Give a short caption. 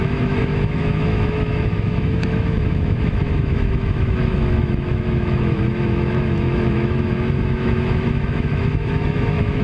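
Dirt-track race car's engine heard from inside the cockpit at speed, its pitch rising and falling through the laps.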